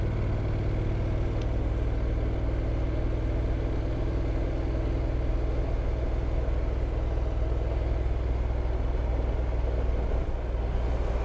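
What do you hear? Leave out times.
Honda NC750X's parallel-twin engine running steadily at cruising speed, with wind and road noise.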